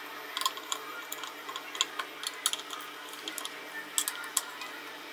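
Small screwdriver tightening the spring-loaded cooler screws on a PowerColor Red Devil RX580 graphics card: irregular light clicks and ticks of metal on metal.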